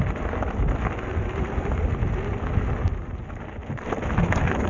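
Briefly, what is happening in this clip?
Riding noise from a KTM Prowler Master electric mountain bike on a rough gravel desert track: tyres crunching over loose stones with scattered clicks and rattles, under an uneven low rumble of wind on the camera's microphone.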